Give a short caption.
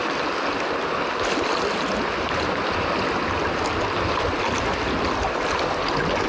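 Steady rush of a shallow river running over stones and gravel, with a few faint short clicks.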